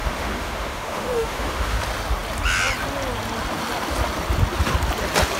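Calm sea lapping gently at a shallow shoreline, with a low wind rumble on the microphone and faint distant voices. A brief high call rings out about halfway through.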